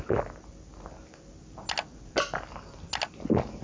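Drinking from a glass: a soft gulp early, then a few short sharp clicks in pairs and a duller knock shortly before the end.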